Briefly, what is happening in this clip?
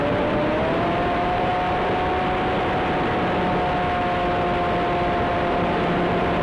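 Radio-controlled airplane's motor and propeller heard from a camera mounted on the plane: a steady, loud whine buried in heavy wind and vibration noise.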